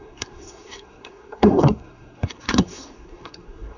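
Handling sounds of hard plastic card holders: scattered clicks and knocks. The loudest is a heavy thump a little over one and a half seconds in, followed by two more knocks about a second later.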